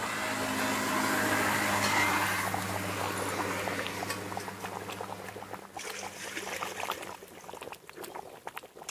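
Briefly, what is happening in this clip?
Goat-head gravy boiling hard in a large open pan, with a steady scatter of small bubble pops.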